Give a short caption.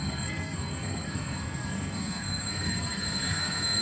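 Radio-controlled Monocoupe 90A park-scale model airplane flying overhead.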